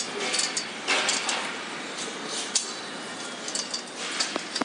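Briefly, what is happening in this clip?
Metal clinks and taps of a galvanized hinge clamp and its bolt being fitted against a steel chain-link fence post, handled by hand.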